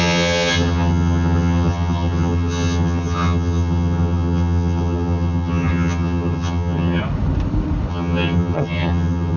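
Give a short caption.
Truck air horns sounding a multi-note chord in three long blasts.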